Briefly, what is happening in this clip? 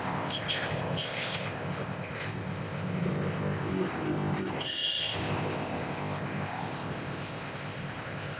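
Steady street traffic noise with a low engine rumble.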